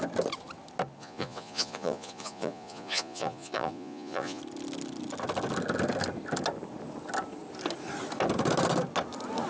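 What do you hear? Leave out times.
Hydraulic floor jack being pumped under a trailer's steel frame: irregular metal clicks and clanks.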